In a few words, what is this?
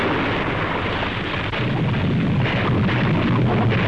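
volcano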